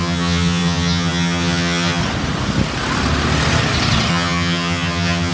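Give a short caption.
Street traffic: an SUV and small motor scooters passing slowly, their engines running with a steady low hum over road noise.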